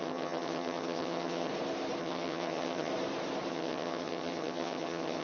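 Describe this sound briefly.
Vapor blasting cabinet running: the steady hiss of the wet blast spray striking brake caliper parts, over the steady hum of the machine's motor.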